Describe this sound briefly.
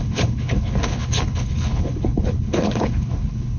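A deck of oracle cards shuffled by hand: soft, irregular flicks and rustles of the cards.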